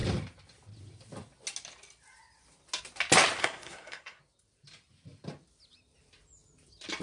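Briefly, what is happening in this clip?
Wooden flat-pack furniture being broken apart by hand, its panels cracking and clattering down onto paving slabs.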